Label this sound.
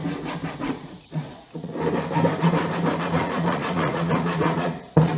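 hand saw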